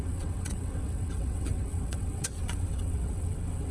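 Light metallic clicks of channel-lock pliers on a radiator hose clamp as it is worked back and forth along the hose, with one sharper click about two and a half seconds in. A steady low hum runs underneath.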